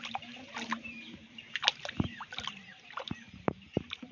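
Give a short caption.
A fish thrashing in shallow water at a muddy bank.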